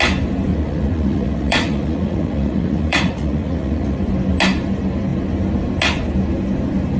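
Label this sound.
cat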